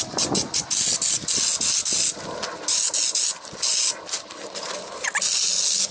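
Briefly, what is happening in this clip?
Compressed-air spray gun applying Raptor textured coating to a locker door. The air hisses in repeated bursts as the trigger is pulled and released between passes.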